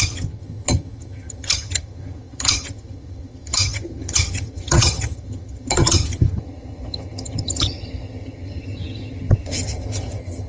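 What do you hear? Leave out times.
Kitchen scissors snipping through peeled raw shrimp in a bowl.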